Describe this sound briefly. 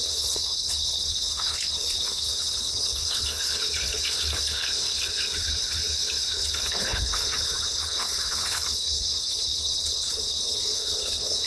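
Steady high-pitched chirring of an insect chorus in the grass, with scattered faint clicks and rustles.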